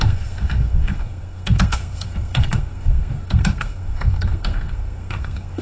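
Keystrokes on a computer keyboard typing a short terminal command: sharp key clicks in uneven clusters with short pauses between.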